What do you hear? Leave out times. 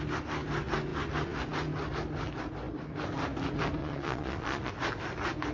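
Wet scrubbing of a soapy, foam-covered shag rug on a concrete floor, with a hand brush and gloved hands.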